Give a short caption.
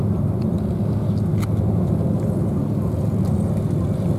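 Steady low rumble of background noise.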